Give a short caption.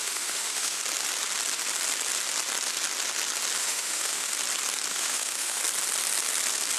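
Heavy rain falling steadily, a dense even hiss of the downpour.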